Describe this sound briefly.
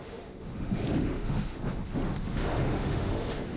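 Snowboard sliding through snow, with a steady rush of wind on the helmet camera's microphone.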